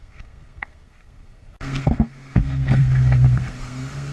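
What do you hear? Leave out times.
Yamaha WaveRunner jet ski running at speed: a steady engine drone that shifts pitch slightly a couple of times, with hull slaps, spray and wind buffeting.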